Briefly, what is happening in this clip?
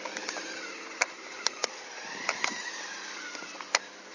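Remote-control RZR XP side-by-side running on pavement.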